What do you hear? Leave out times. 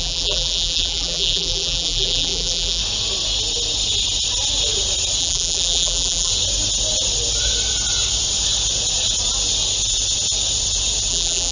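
A steady, high-pitched chorus of chirping insects with a fine pulsing texture.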